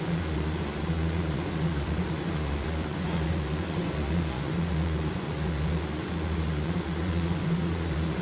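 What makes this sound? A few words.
train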